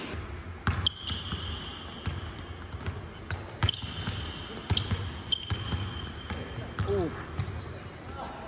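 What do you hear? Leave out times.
A basketball dribbled on a hardwood gym floor in quick, irregular bounces.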